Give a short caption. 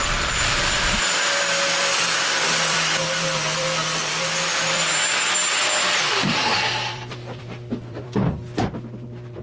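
Small angle grinder spinning up and grinding down a fresh weld bead on a steel rocker panel.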